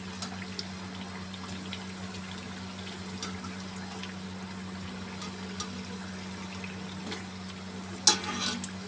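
Mathri deep-frying in hot oil in a kadhai: a steady sizzle with scattered small crackles as the discs are turned with a wire skimmer. Near the end, a sharp metallic knock and scrape.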